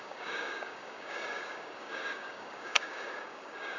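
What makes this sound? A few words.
breathing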